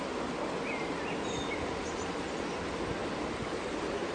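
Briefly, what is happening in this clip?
Steady rush of a stream running over rocks, with faint high chirps now and then.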